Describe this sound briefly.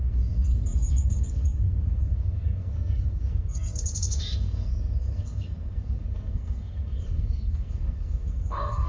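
Songbirds chirping and trilling on and off over a low steady rumble.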